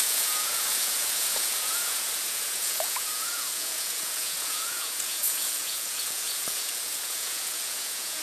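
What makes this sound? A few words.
sizzling food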